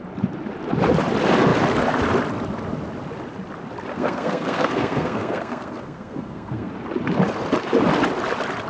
Soundscapes > Nature
Sea.Water.Waves.Splash.
Sea records with splashing Recorded that sound by myself with Recorder H1 Essential
Water, Sea-Water-Splash, Splash, Sea